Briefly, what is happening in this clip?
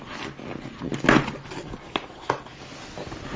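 Hands handling and opening a cardboard microphone box.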